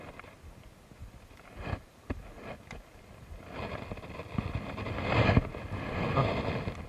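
Scattered light knocks and clicks as fishing tackle is handled in a small boat. About three and a half seconds in, a louder rustling of cloth rubbing against the microphone starts and lasts about three seconds.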